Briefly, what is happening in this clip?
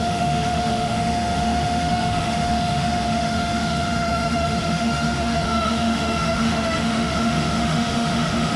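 FPV racing quadcopter's brushless motors and propellers whining at a steady cruising pitch.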